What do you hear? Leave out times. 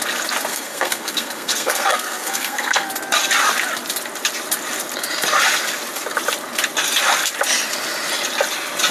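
Raw buffalo meat being mixed by hand in an aluminium pot: irregular wet squelching with small clicks and knocks.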